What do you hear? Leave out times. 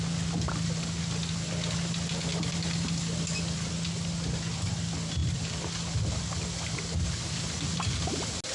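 Water lapping and trickling among floating water hyacinth, with scattered small clicks and a steady low hum underneath.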